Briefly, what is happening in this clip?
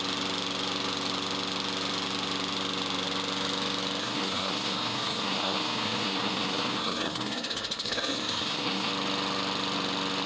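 Weed Eater push mower's Briggs & Stratton single-cylinder engine running steadily.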